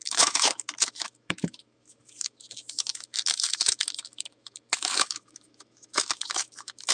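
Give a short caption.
Foil wrappers of Panini Prizm football card packs being torn open and crinkled, in repeated irregular bursts of rustling with short pauses between.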